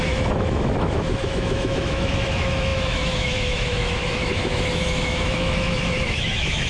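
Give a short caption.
Go-kart running at speed, its motor's whine rising and falling in pitch several times as it accelerates and slows through corners, over a steady rumble of tyre and running noise.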